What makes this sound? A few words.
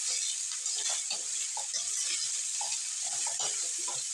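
stir-frying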